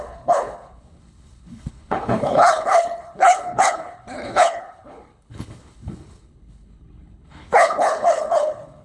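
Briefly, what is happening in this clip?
Small white spitz-type dog barking in bouts of several quick barks.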